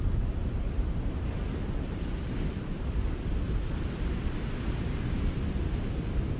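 Ocean surf: a continuous low rumble of waves, with the hiss of a wave washing in swelling up about two and a half seconds in and easing off near the end.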